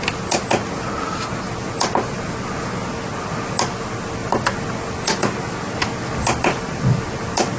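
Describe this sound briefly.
Clicks of the push-buttons on a FrSky Taranis radio transmitter, pressed one at a time at irregular intervals, about twenty sharp clicks, while stepping through a menu list.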